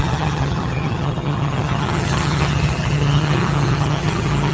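Road traffic: a motor scooter's engine running as it rides past close by, over a steady low rumble that grows louder about four seconds in.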